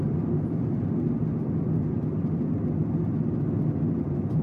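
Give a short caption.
Steady low drone of a jet airliner cabin at cruising altitude: engine and airflow noise heard from inside the cabin.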